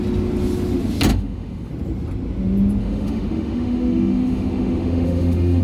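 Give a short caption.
New hydraulic excavator's diesel engine and hydraulics, heard from inside the cab while the bucket digs.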